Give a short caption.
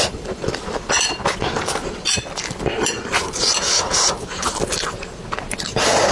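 Close-miked eating of Buldak fire-chicken noodles: wet chewing and mouth sounds.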